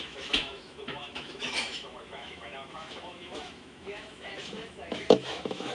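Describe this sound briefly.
Kitchen handling sounds: dishes and utensils clattering.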